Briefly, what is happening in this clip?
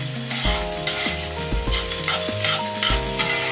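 Eggs frying and sizzling in a skillet while being stirred and scrambled with a utensil, with scrapes and clicks against the pan.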